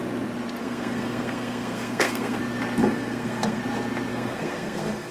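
Modified toaster oven used for solder reflow running with a steady electrical hum that stops about four and a half seconds in. A few light knocks come from the board being handled over it.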